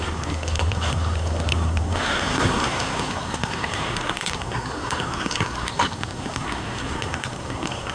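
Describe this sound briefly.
A tool scraping birch bark into tinder.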